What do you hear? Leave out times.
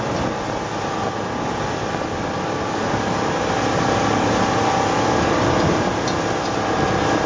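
Yanmar DE24GZ motorboat under way at speed.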